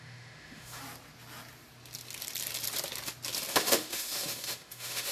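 Clear plastic bag over a radio-controlled truck crinkling as a hand grips and pulls it, sparse at first and then busier and louder from about halfway in.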